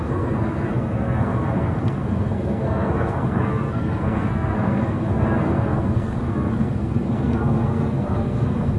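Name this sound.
airplane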